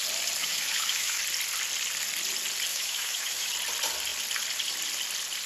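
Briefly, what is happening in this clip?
Breaded chicken pieces deep-frying in hot oil.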